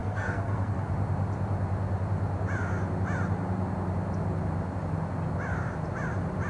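A crow cawing in three runs: three caws, then two, then four, each a short falling call. A steady low hum sits underneath.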